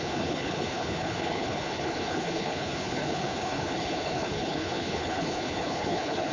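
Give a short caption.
Vacuum cleaner running steadily, its nozzle held against a dust-clogged CPU cooler fan to suck up the dust being brushed off the blades.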